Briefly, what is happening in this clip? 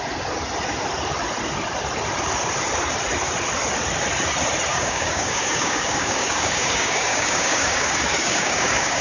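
Fast-flowing river water released from a dam rushing as whitewater below a bridge: a steady, unbroken rush.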